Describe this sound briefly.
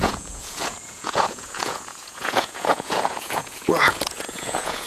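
Footsteps walking over dry grass and stony ground, an irregular run of crunching steps.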